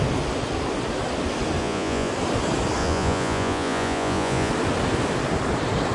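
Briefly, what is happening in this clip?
Ocean surf breaking and washing up a sandy beach, a steady rush of noise, with wind buffeting the microphone.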